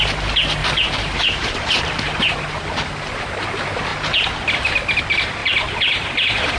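Small birds chirping in short, repeated calls, with a few faint knocks among them.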